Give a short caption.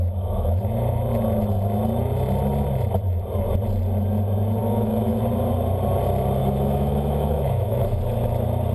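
Onboard vehicle engine running, with wind and road noise.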